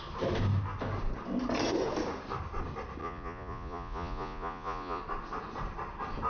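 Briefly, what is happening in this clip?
Bernese mountain dog panting rapidly and continuously, with a few louder knocks along the way.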